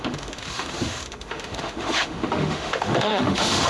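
Wind and water noise on an open boat, with scattered knocks from handling and a brief muffled voice near the end.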